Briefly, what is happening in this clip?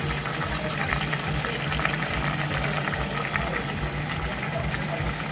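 Tomato-based chicken stew simmering in an aluminium pot on a gas burner: a steady bubbling crackle over a low hum.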